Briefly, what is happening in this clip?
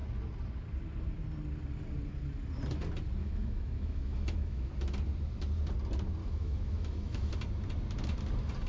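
Vintage wooden-bodied electric tram running along street rails, heard from inside the car: a steady low rumble from motor and wheels with frequent short clicks and rattles.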